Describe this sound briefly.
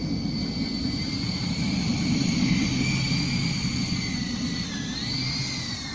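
Radio-controlled model helicopter in flight: a high motor whine that wavers up and down in pitch as it manoeuvres, over a dense low rotor rumble.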